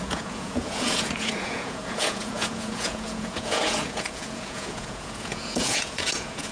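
Playing cards being gathered up from a spread on a windowsill and handled into a deck: soft sliding and swishing of cards, with scattered light taps and a quick run of sharp clicks about six seconds in.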